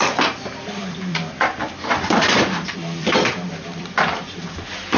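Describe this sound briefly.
Plastic toys being dropped and tossed into a cardboard box one after another: a string of about ten knocks and clatters at uneven intervals.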